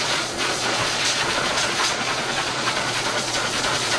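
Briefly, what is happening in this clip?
High-velocity dog dryer blowing a steady rush of air through a Finnish Lapphund's thick coat, blasting out his shedding winter undercoat; the hiss shifts a little now and then as the nozzle moves.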